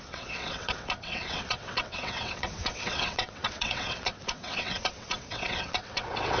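Long-handled hoe skimming dry, crusted soil between transplants, held loosely and pulled quickly as if raking: a run of sharp, irregular ticks and scrapes, about three a second, as the blade catches clods and grit.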